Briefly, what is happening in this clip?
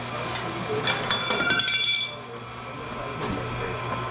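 Vertical bandsaw running with a steady motor hum, its blade rasping through aluminum plate. The cut pauses briefly a few times.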